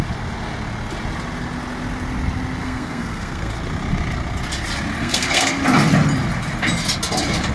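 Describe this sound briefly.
A three-ton light truck's engine revving in surges as the truck climbs a steep ramp onto a lowbed trailer, its pitch rising and falling several times.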